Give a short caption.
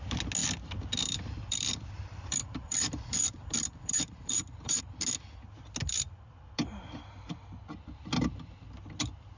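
Socket ratchet clicking as a 10 mm bolt for a grounding wire is worked under a dashboard.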